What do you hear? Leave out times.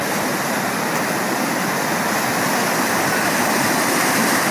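White water rushing through a concrete artificial slalom course channel.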